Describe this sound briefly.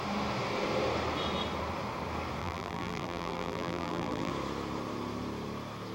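A motor vehicle passing by.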